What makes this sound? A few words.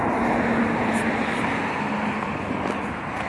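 vehicle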